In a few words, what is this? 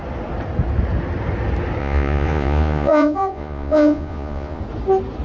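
train horn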